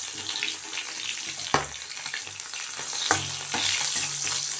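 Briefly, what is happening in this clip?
Curry frying in hot oil in a metal kadai, with a steady sizzle.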